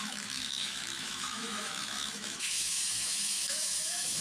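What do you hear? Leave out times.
Teeth being brushed with a toothbrush, a scratchy scrubbing.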